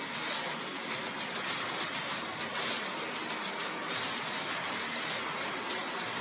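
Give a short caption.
A loud, steady rushing noise that carries on without a break.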